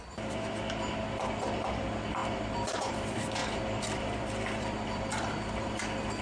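Thin aluminium baking moulds clinking and tapping against each other and the stone counter as flour is turned from one mould into the next and the excess is knocked out: about ten sharp, irregular clicks and knocks over a steady low hum.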